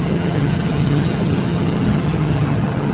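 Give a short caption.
Airbus A320 jet engines at takeoff thrust as the airliner climbs away.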